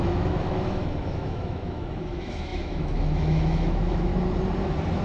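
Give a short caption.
WSK Mielec SWT 11/300/1 six-cylinder diesel of a Jelcz 120M city bus, heard from inside the passenger saloon as the bus drives. Its note rises steadily under acceleration and drops back at each shift of the four-speed FPS Tczew automatic gearbox.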